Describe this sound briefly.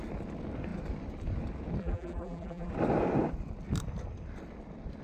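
Wind rushing over the microphone of a moving bicycle rider.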